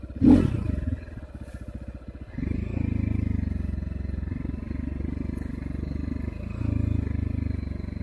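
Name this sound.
dirt bike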